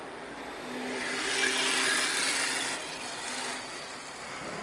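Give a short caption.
Road traffic.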